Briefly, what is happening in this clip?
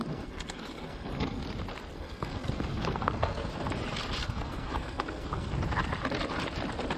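Wind buffeting the microphone over the rumble of a bike's tyres on a dirt trail, with frequent small clicks and rattles.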